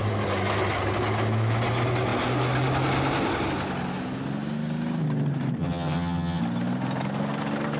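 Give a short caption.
Heavy tracked tank on the move: its engine running and revving, its pitch rising and falling several times, over clanking steel tracks.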